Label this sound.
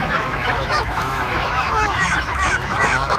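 waterfowl flock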